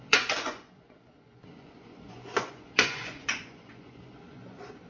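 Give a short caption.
Small potted plants knocked off a tiled bathroom ledge by a cat, several sharp knocks and clatters as the pots land.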